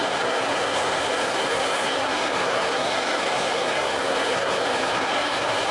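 Tabletop nail dust collector fan running with a steady whoosh, under the steady whine of an electric nail drill with a sanding band filing gel off a nail.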